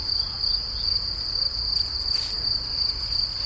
path of seasons, Piramida, Maribor, Slovenia - walk with silky red disc
high grass, crickets, silk, steps, wind